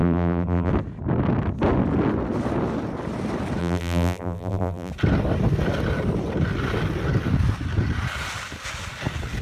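Wind buffeting a handheld camera's microphone while skiing downhill, a loud, gusting rumble with a few brief lulls.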